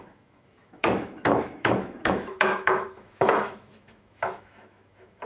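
Mallet blows knocking a glued stretcher's tenon home into the mortise of a round wooden leg: about eight sharp wooden knocks in quick, uneven succession, then one more about a second later.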